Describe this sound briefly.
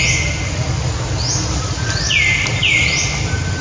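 Wild birds calling.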